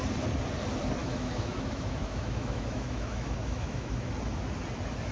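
Steady busy city-street traffic noise: a low rumble of passing vehicles with a hiss over it.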